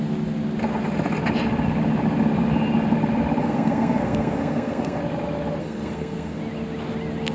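Boat engine idling at a distance, faint, its pitch shifting about a second in and again near the end. A few sharp clicks and rattles of a spinning reel being handled come in the last second or two.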